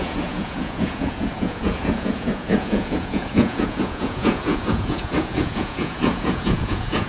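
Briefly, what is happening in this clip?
LNER K1 steam locomotive 62005 working under power as it approaches, its exhaust beats coming in a regular rhythm that grows louder and quicker.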